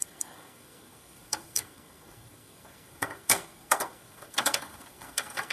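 Sharp metal clicks and taps from handling parts at the rear expansion-slot brackets of an open steel PC case. The clicks are scattered at first and come in a quick cluster near the end.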